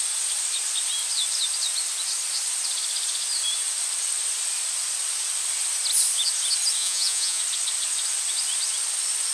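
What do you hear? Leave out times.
Outdoor nature ambience: a steady high insect drone over a hiss.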